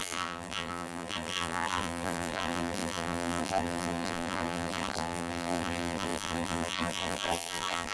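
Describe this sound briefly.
Metal hand tool clicking, scraping and clinking against the small metal ink-line fittings of a direct-to-garment printer head while tight ink lines are pried off. The taps are irregular, some with a short ring.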